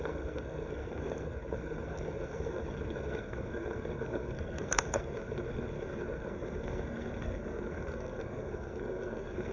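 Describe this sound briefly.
Mountain bike riding noise picked up by a camera mounted on the bike: a steady rumble of tyres and frame rolling along a paved path.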